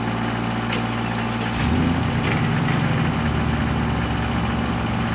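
Tree Farmer C-4 skidder's Ford 172 four-cylinder engine running steadily. About one and a half seconds in its note changes, then holds at the new pitch.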